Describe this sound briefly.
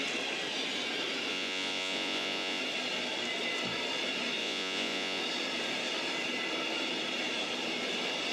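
A freight train of empty container flat wagons, hauled by an ÖBB electric locomotive, passes close by at speed.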